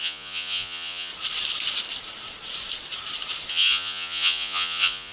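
Movement through dry brush: irregular crackling and rustling with a few sharp snaps, the loudest a little after three and a half seconds in.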